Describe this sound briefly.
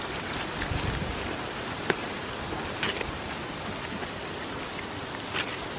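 Goats browsing a leafy oak branch at close range: a steady crackly rustle of leaves being pulled and stripped, with scattered sharp clicks.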